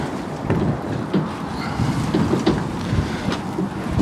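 A greenhouse door being opened and stepped through, with a few scattered knocks and rattles over handling rustle.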